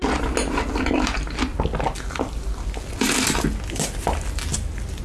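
Eating sounds: a man biting into and chewing whole strawberries with whipped cream, a run of irregular wet crunches and clicks, loudest a little past three seconds in.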